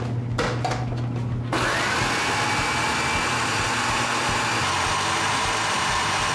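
A few clicks as the food processor's lid and pusher are fitted, then a little under one and a half seconds in its motor starts with a rising whine and runs steadily at full speed, chopping panko breadcrumbs and basil.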